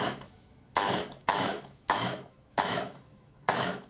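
Starwind immersion blender motor on its chopper bowl, pulsed six times in short bursts, the blades churning boiled vegetables in broth. Each burst starts suddenly and dies away within about half a second. The short pulses chop the vegetables coarsely, leaving pieces rather than a purée.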